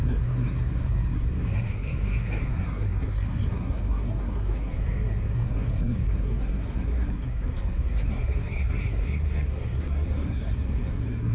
花崗山綜合田徑場, Hualien City - Running voice
Students of running activities, Mower noise, Birds sound
Binaural recordings
Zoom H4n+ Soundman OKM II